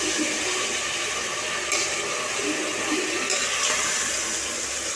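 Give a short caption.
Chopped vegetables sizzling in hot oil in a pressure cooker while a spatula stirs them, scraping and knocking against the pot now and then.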